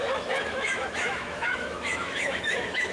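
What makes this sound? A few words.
dog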